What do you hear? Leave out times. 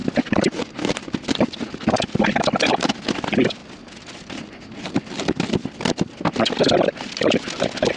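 EVA foam play-mat being cut with a hand knife and handled: irregular scraping, creaking and clicking as the blade drags through the foam and the interlocking tiles are pulled apart.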